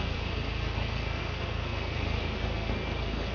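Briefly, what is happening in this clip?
Eurocopter EC135 twin-turbine helicopter heard from inside the cabin in flight on approach to a landing: a steady high turbine whine over the rotor and engine noise.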